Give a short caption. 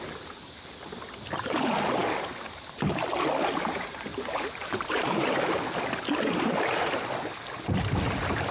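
Kayak paddle strokes dipping and splashing in shallow river water, with water running off the blades.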